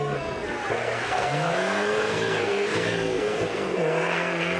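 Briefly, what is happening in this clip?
Historic rally car engines revving hard and dropping back through quick gear changes as they take a tight hairpin on tarmac, the pitch rising and falling again and again, with some tyre squeal.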